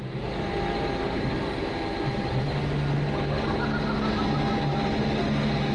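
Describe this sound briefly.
CNC wood router running with a steady machine hum: low, even tones with a fainter whine above.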